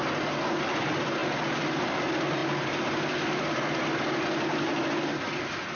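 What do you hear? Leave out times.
Skorpion 350EB wood chipper and its conveyor running steadily, with wood chips pouring and rattling into the chute over a steady machine hum.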